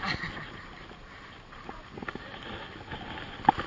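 Skis sliding and scraping over packed snow as a steady hiss, broken by a few sharp clicks and knocks, the loudest near the end.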